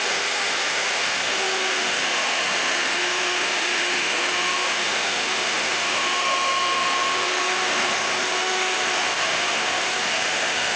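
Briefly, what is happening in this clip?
Circular saw running steadily while ripping a bevel along the edge of a thick wooden board, its motor whine wavering slightly in pitch under load.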